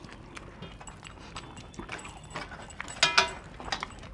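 Scattered light metallic clinks and scrapes as fingers and metal rings knock against a stainless-steel plate while food is picked up by hand. A few sharper clinks come past the middle and near the end.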